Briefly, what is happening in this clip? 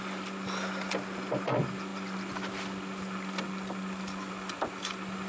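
A boat motor running steadily with a low hum and a faint hiss.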